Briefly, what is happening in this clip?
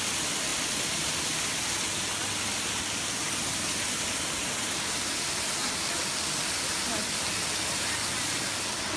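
Waterfall pouring into a pool, a steady rushing splash, with people's voices murmuring behind it.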